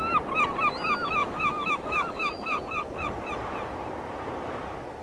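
Birds calling in a rapid series of short harsh calls, about four or five a second, each dropping in pitch at the end; they thin out and stop about three and a half seconds in. A steady rush of surf runs beneath them.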